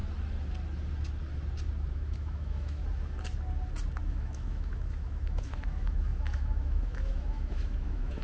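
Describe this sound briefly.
City street traffic: cars driving past on a snowy downtown street, heard as a steady low rumble that swells as vehicles pass.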